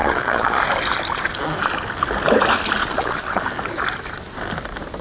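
Kayak paddle strokes through shallow, weedy water: the blades dipping and splashing in an irregular rhythm, with water running and dripping off them.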